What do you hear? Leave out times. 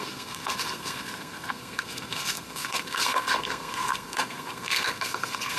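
Cardboard boxes and a plastic bag being handled and opened: irregular crinkling, rustling and tearing with small taps and clicks, coming in bursts.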